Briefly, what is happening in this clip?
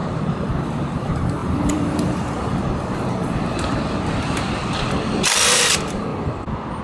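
Cordless DeWalt drill-driver run in about five short bursts, backing out the bolts that hold a motorcycle's front fork to its steel shipping crate.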